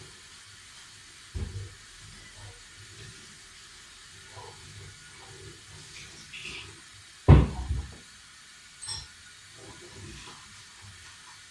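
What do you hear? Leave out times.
Platform high heels knocking on a tiled floor.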